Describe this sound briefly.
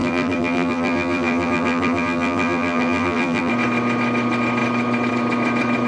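Metal lathe running steadily at speed, a steady motor-and-drive hum with a constant whine, while a twist drill in the tailstock chuck bores into a spinning brass part.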